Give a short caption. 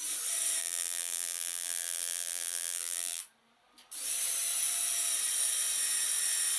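Handheld power drill boring into aluminum: a steady high motor whine that runs in long stretches.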